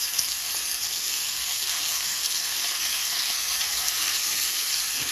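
Chicken pieces frying in shallow oil in a pan, a steady sizzling hiss. A light click of the tongs comes just at the start and again near the end, as the pieces are turned.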